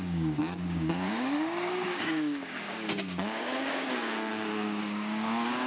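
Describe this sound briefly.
Rally car engine, a BMW E36 3 Series saloon, revving hard on a loose gravel stage, its pitch rising and falling with gear changes and throttle lifts over the crunch of tyres on gravel.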